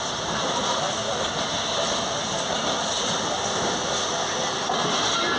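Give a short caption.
Passenger train rolling slowly out of a station, heard from an open coach door.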